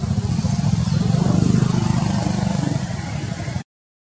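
A small engine running steadily with a low, rapid pulse. The sound cuts out for about half a second just before the end and then comes back.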